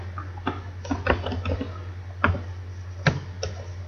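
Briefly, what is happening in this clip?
Typing on a computer keyboard.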